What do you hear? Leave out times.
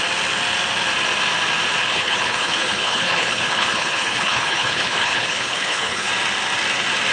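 Model locomotive chassis' small electric motor and gear drive running steadily on bench power with its wheels spinning, a steady gear whirr over a faint motor whine, freshly greased and oiled while its wheels are cleaned.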